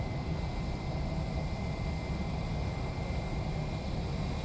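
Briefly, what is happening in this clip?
Steady jet aircraft engine noise: a constant low rumble with a thin, steady high whine, unchanging throughout.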